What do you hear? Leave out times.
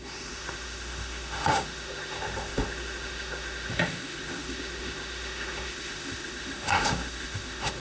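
Chef's knife cutting potatoes on a wooden cutting board: irregular sharp knocks as the blade comes down on the board.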